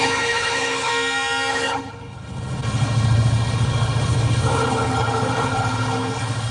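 Indian Railways diesel locomotive sounding its horn as it runs into the platform: one long loud blast of about two seconds, then a second, softer blast a few seconds later. Between the blasts the engine's low drone swells as the locomotive passes close by.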